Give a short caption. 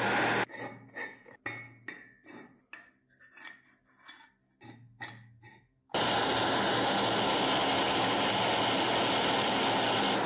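Gas blowtorch hissing loudly and steadily as it heats a metal joint for soldering.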